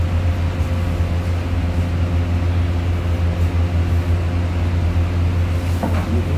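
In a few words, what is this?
hum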